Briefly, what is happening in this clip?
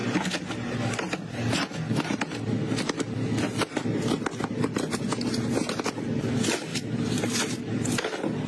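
Plastic clattering and tapping as food pouches and packages are set into clear plastic refrigerator bins, a quick run of sharp clicks and knocks, over a steady low hum.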